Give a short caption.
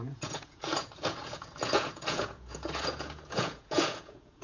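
Steel transmission parts clinking and rattling as they are handled and set down, many separate sharp metallic clicks with short pauses between them.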